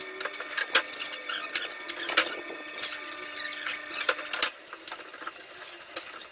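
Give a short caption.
Wooden floor boards knocking and clattering as they are handled and set down on a steel-joist mezzanine frame.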